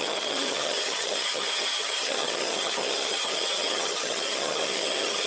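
Electric hand mixer running steadily with a thin high whine, its beaters whipping cheesecake pie filling in a glass bowl.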